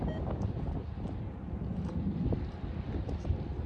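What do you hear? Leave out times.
Wind buffeting the microphone: a steady low rumble with a few faint clicks.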